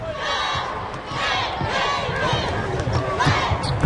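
Basketball arena ambience: a basketball being dribbled on the hardwood court under a murmuring crowd and scattered voices.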